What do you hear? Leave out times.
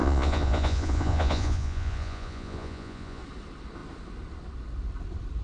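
Electric trains on the line.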